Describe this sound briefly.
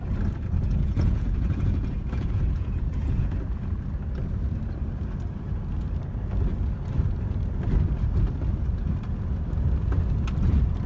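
Low, steady rumble of a vehicle in motion, with scattered short knocks.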